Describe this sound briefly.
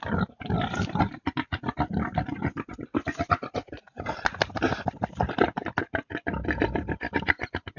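Pigs grunting in long runs of rapid, rhythmic grunts with short pauses between them: a boar courting a sow that is not receptive.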